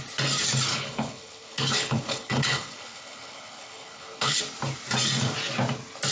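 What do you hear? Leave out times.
Long metal slotted spoon stirring a thick masala of onion, tomato and fresh mint in a stainless steel stockpot, scraping against the pot's sides and base in runs of strokes.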